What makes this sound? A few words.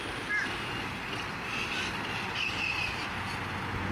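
RC truck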